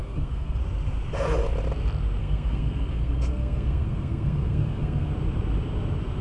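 Steady low rumble of a car driving on the road, with a short, louder noise about one and a half seconds in.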